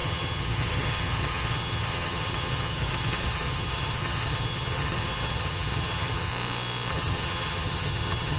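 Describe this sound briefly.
AC TIG welding arc on aluminum, a steady electric buzz with a hiss over it, held at a constant current of about 120 amps.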